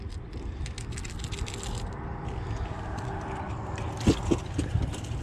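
Clicking and rattling as hands work a hook free from a largemouth bass's mouth over a rubber landing net, over a steady low rumble, with a few sharp knocks about four seconds in.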